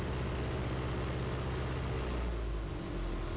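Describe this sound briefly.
A Citabria's propeller engine running steadily, heard inside the cockpit.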